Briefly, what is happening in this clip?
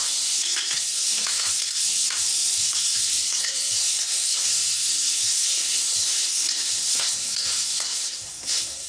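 Diced ham hitting hot oil in a steel wok and sizzling loudly; the sizzle starts suddenly as the ham goes in. A metal spatula scrapes and taps against the wok as the ham is stirred.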